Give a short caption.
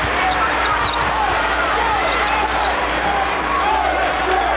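A basketball being dribbled on a hardwood court, with frequent short sneaker squeaks, over a steady background of arena crowd noise.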